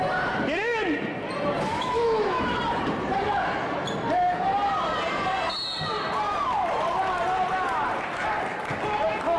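Basketball sneakers squeaking on a hardwood gym floor as players cut and stop: many short squeals, each rising then falling, the strongest about half a second in. A basketball bounces now and then.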